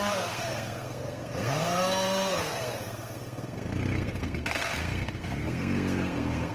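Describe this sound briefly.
Gas chainsaw felling a tree.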